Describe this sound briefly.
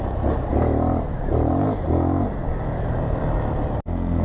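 Dirt bike engine running while riding over sandy trail, its note rising and falling with the throttle, with wind buffeting the microphone.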